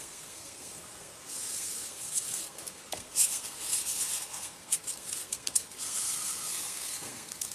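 Paper rustling and rubbing as hands slide and smooth sheets against each other, in uneven swells from about a second in, with small clicks and scrapes from a metal ruler laid on the paper.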